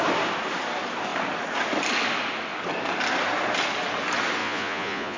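Irregular thuds and knocks of game play in a large echoing hall, over a steady background of crowd noise.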